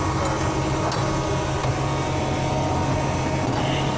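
Steady low machine hum, with three light clicks or knocks: about a second in, just under two seconds in, and near the end.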